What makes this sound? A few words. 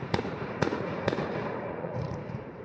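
fireworks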